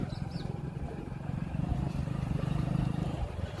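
Motorcycle engine idling close by with a steady low throb.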